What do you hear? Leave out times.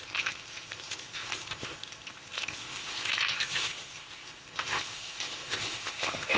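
A hand sloshing and squelching through shallow muddy water, with an irregular string of sharper splashes.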